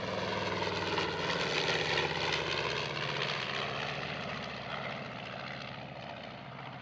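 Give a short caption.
A North American B-25 Mitchell's twin Wright R-2600 radial engines as the bomber flies low past.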